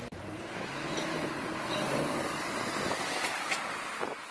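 A Mercedes-Benz SLS AMG's V8 running as the car rolls slowly past, mixed with street traffic noise. The sound changes abruptly shortly in and drops to quieter street sound near the end.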